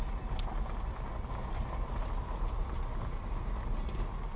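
Steady low rumble of engine and tyre noise heard inside the cabin of a moving vehicle.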